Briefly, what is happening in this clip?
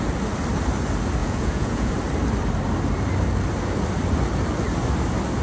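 Steady rushing of water through a river rapids ride's channel.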